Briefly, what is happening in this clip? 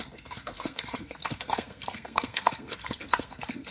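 Pit bull eating raw duck feet from a stainless steel bowl: chewing with sharp clicks and knocks against the bowl.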